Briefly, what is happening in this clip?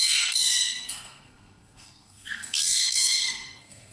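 Cockatiel squawking in three bouts of rapid, harsh repeated calls.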